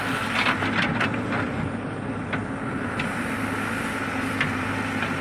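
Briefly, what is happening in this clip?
Heavy vehicle engine running steadily, with scattered clicks and knocks.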